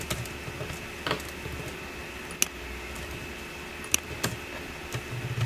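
Computer keyboard keys and mouse buttons clicking during code editing: scattered single sharp clicks, a second or more apart, over a faint steady electrical hum.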